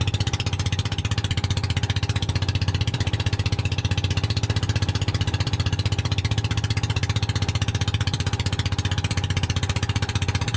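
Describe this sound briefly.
Small outrigger boat's engine running steadily at cruising speed, a loud low drone with a fast, even chugging beat.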